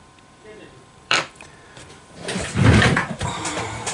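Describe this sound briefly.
Handling noise from the iPhone 6 charging-port flex cable being fitted into the phone's frame.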